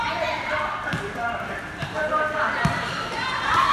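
A futsal ball thudding on the hard court as it is kicked and bounces: three thuds about a second apart, the last the loudest, over players' and onlookers' voices echoing in the covered hall.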